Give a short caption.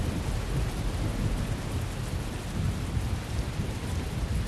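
Thunder rumbling low.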